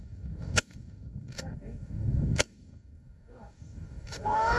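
Shotgun shots from the hunters' blinds, about four cracks roughly a second apart. Goose honking joins between the shots and grows loud near the end.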